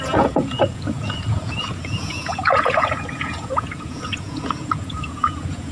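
A small boat being paddled with a long-handled wooden paddle: faint knocks and dips of the paddle, a few about half a second in and a louder cluster about three seconds in.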